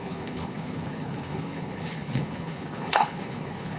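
Thin metal opening blade worked between an iPhone 14 Pro Max's display and its frame to pry them apart: small scrapes and ticks, with one sharp click about three seconds in, over a steady low hum.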